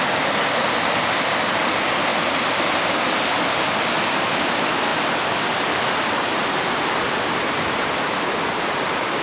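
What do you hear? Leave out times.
Muddy flash-flood water rushing down a swollen creek in a steady, continuous rush.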